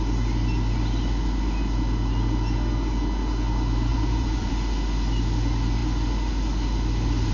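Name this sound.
hum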